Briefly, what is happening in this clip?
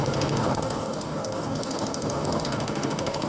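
Spangle film motif machine running with a rapid, even mechanical clatter of its stroke.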